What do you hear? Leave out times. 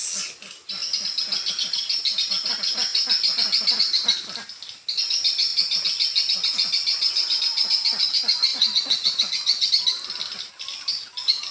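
Swiftlet call sound played from a swiftlet house's speakers.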